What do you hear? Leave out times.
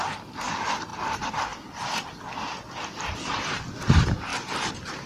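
Gloved hand smearing wet clay over a clay furnace's shrinkage cracks: a quick, irregular run of wiping and rubbing strokes.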